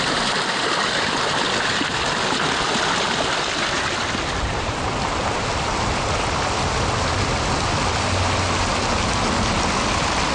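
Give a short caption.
Hot spring runoff running and splashing over rocks and stones, a steady rushing of shallow water.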